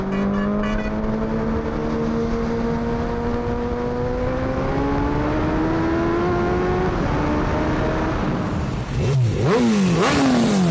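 Sport motorcycle engine pulling under acceleration, its pitch climbing slowly. From about eight and a half seconds in it switches to a louder run of sharp throttle blips, each rev shooting up and falling back, before cutting off near the end.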